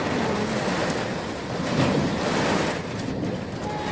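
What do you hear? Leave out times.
Heavy rain pouring down, with vehicles driving through deep floodwater on the street.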